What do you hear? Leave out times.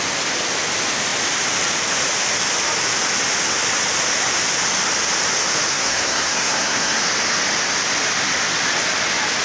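Waterfall and the stream below it rushing steadily: a dense, even hiss of falling and churning water.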